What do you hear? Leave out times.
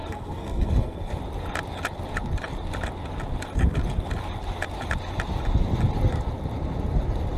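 Wind buffeting a chest-mounted GoPro's microphone: a steady, loud low rumble. Scattered small, sharp clicks come and go over it.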